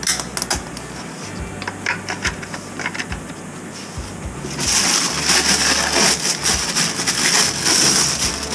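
Small sharp clicks of brass washers and nuts being fitted onto toilet closet bolts. From about four and a half seconds in, dense, louder crinkling of a plastic wrapper as a wax ring is unwrapped.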